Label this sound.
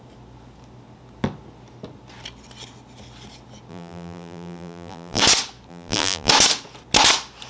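brad nailer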